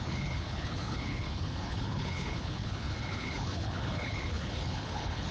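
Steady background hiss with faint, short high-pitched calls repeating about once a second.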